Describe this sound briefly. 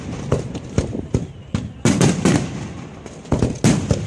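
Aerial firework shells bursting overhead in a rapid barrage of sharp bangs, each trailing off in an echo.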